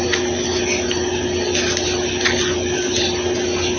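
Steady low electrical hum in a small room, with a few faint clicks and rustles from a notebook and marker being handled.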